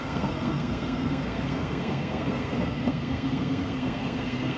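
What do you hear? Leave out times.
Thameslink electric multiple-unit train approaching and running past along the platform.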